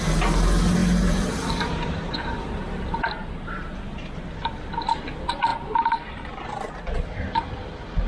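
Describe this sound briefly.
Street traffic heard from a slowly ridden bicycle.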